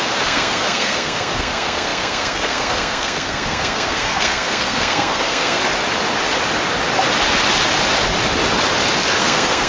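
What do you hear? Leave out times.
Whitewater river rapids rushing loudly and steadily around an inflatable packraft, heard from on board as it is paddled through continuous rocky rapids.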